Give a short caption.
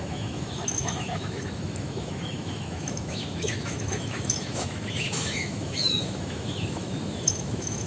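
Two puppies play-fighting, with scattered short yips and small dog vocal sounds among quieter scuffling.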